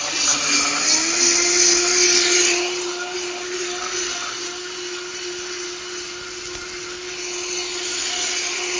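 Countertop blender motor running with a steady whine that steps up slightly in pitch about a second in, with a hissy layer over the first few seconds.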